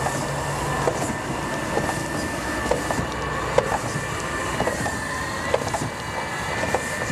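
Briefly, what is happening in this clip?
GEKKO Facade window-cleaning robot at work on a glass facade: its machinery runs with a steady whine and a hiss, scattered with frequent small clicks and knocks.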